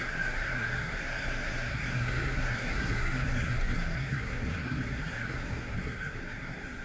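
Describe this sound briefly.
Can-Am ATV engine running steadily while riding along, its pitch rising and falling gently with the throttle, with some wind noise.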